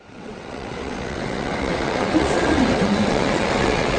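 Railway station ambience fading in: the steady rumbling noise of a train running on the tracks, rising over the first two seconds.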